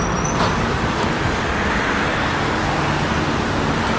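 Steady road traffic noise: passing cars and engines making a continuous rushing sound with a low hum underneath.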